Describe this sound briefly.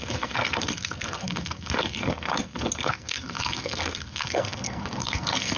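Close-miked wet, sticky chewing, sucking and smacking while eating a braised whole pork tail, with many quick clicks.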